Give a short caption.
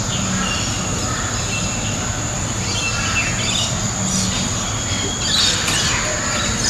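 Outdoor ambience of birds chirping and calling.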